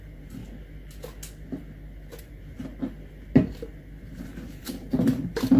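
Chopped onion and bell pepper pieces scooped by hand off a cutting board and dropped into a plastic blender jar: scattered light knocks, one sharper knock a little past the middle, and a rustling scrape near the end.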